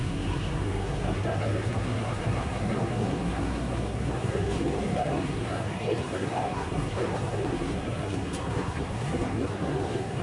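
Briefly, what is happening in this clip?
Busy open-air market ambience: many overlapping background voices and chatter over a steady low rumble of road traffic and engines.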